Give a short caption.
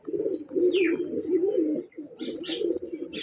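Kanta kash pigeons cooing, several voices overlapping almost without a break, with short high chirps scattered over the coos.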